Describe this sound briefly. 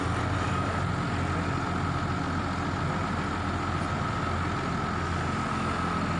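Hino FG 235 Ti crane truck's diesel engine running to power its HMF 1800 knuckle-boom crane as the boom is extended, with a steady high whine throughout.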